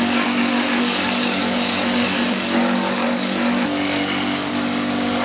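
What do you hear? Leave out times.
Wood lathe running with a chisel cutting rings into a spinning wooden shaft: a steady motor hum under the rough hiss of the cut.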